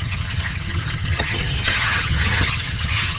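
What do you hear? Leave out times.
Mutton liver sizzling as it fries in ghee in a steel pot, stirred with a metal ladle that scrapes and knocks against the pot a few times, over a low steady rumble.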